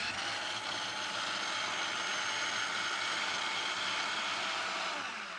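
Food processor motor switching on abruptly and running steadily, pureeing a thick mix of fried peanuts, garlic and dried chiles in oil into a smooth salsa; it winds down near the end.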